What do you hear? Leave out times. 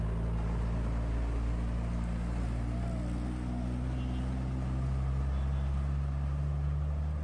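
Diesel engines of heavy cargo trucks running as the trucks pass close by one after another, a loud low engine note that shifts slowly in pitch, with road noise under it.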